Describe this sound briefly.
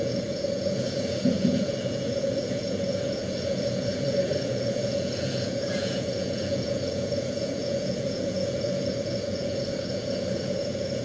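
Steady background hum with a fast, high-pitched pulsing chirr over it.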